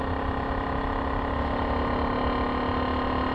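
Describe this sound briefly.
Honda C70's single-cylinder four-stroke engine running through a banana-style aftermarket exhaust while riding, a steady exhaust note over wind rumble on the microphone.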